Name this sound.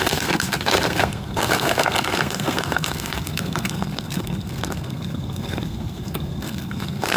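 snack bag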